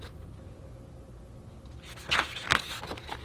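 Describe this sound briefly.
Glossy pages of a large photobook being turned by hand.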